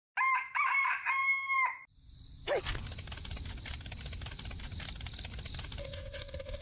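A rooster crows once, starting about half a second in and lasting under two seconds. A steady, fast rattling clicking follows it.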